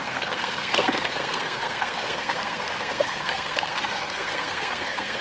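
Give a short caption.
Water running in a small stream, a steady rush and trickle where the flow spills over a muddy bank into a shallow pool.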